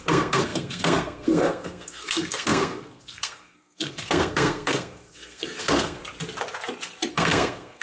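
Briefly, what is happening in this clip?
Partly filled plastic water bottles flipped one after another and landing on a glass tabletop.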